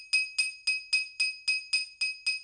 Sound effects > Other
Glass applause 33
applause, cling, clinging, FR-AV2, glass, individual, indoor, NT5, person, Rode, single, solo-crowd, stemware, Tascam, wine-glass, XY